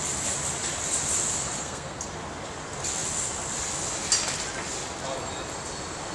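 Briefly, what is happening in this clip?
Steady rumbling and hissing background noise on an open, unglazed high-rise building-site floor.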